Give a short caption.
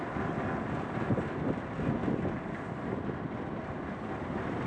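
A boat under way, its engine running steadily, with wind on the microphone.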